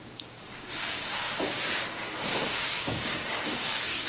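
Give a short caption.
A wooden-framed print being lifted off a wall hook and carried.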